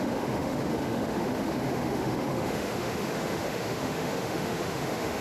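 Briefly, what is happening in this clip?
River water rushing through shallow whitewater rapids, a steady rush of water.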